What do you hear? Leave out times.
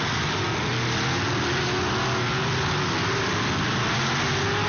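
Figure-8 derby cars racing, several engines revving at once. The loud, unbroken mix of engine notes rises and falls over one another as the cars speed up and slow down.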